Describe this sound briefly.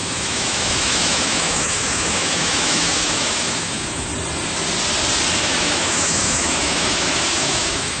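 Pressure-washer spray rinsing an RV's painted rear panel: a steady, loud hiss of water hitting the wall.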